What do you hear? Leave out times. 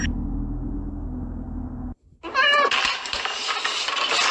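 Domestic cats meowing, several separate meows across a string of short clips cut abruptly together.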